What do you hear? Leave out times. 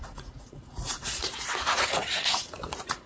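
Comic book page being turned.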